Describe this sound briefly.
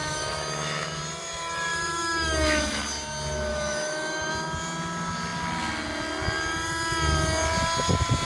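Nitro-powered RC helicopter (T-Rex 600 Nitro Pro DFC with an OS 55 HZ Hyper glow engine) flying aerobatics, its engine and rotor note rising and falling with each manoeuvre.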